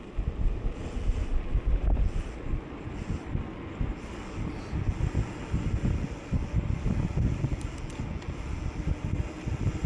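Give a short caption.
Wind buffeting the microphone and the rumble of mountain-bike tyres on asphalt during a fast road descent.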